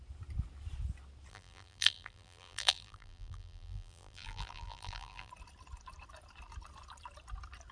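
Two sharp clicks, then liquid being poured faintly into a container.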